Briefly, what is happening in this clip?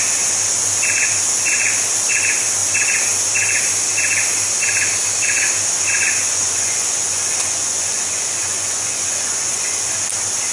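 Forest insect chorus: a steady high-pitched drone.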